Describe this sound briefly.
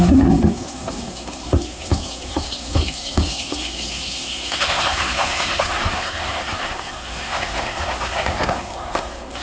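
Dishes washed by hand in a stainless steel sink of soapy water: water splashing and trickling while gloved hands handle the crockery.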